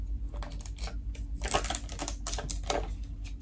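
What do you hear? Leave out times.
Plastic yogurt containers being handled close to the microphone: scattered clicks and taps.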